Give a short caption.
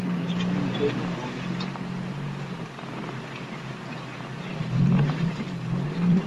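Car engine running and changing pitch as the vehicle drives over a rough, rutted dirt track, with several sharp knocks and rattles as it goes over bumps.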